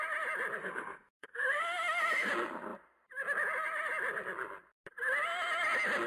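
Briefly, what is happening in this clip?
A horse whinnying.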